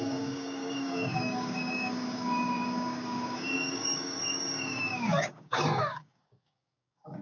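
Cordless drill/driver running steadily to back out a screw from the cab's rear interior panel, its motor whine shifting pitch slightly under load, then winding down and stopping about five seconds in. Short clicks and rattles of the drill and loosened parts being handled follow.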